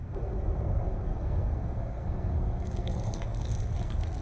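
A 12-volt bilge pump switches on about half a second in and runs with a low hum. Nearer the end, water starts spraying from the showerhead and splattering onto the grass, with wind rumbling on the microphone.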